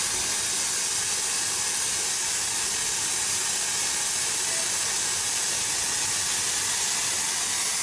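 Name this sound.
gas torch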